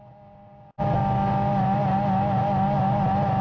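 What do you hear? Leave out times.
Onboard sound of an F1000 formula car's 1000 cc motorcycle-derived engine running at steady revs as the car rolls slowly toward the pits.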